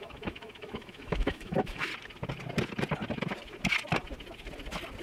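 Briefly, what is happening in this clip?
Irregular clicks and light knocks of one-handed bar clamps being set against painted cabinet frames and squeezed tight with their trigger handles.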